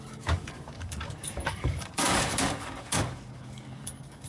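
Latch and door of a metal dog crate being worked open: scattered clicks and rattles, then a loud pair of clanks about two seconds in and a last clack a little later.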